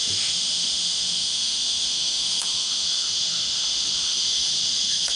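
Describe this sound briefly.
Steady, even, high-pitched chorus of insects, with a few faint sharp clicks scattered through it.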